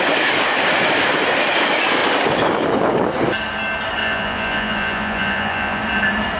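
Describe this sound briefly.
A double-stack container freight train passing close at speed, a loud steady rush of wheels on rail.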